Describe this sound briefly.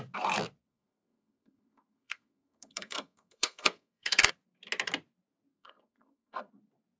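Small metal magnetic balls clicking as they are snapped onto the model by hand, in scattered sharp clicks.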